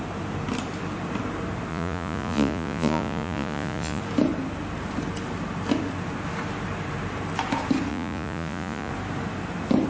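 Handling noise from restringing an Enya ukulele: a handful of short, scattered clicks and light knocks as the string end and fingers touch the bridge and wooden body, over a steady background hum and hiss.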